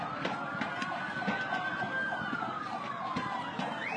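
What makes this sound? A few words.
siren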